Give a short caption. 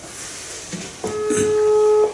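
A phone's ringback tone through its speaker.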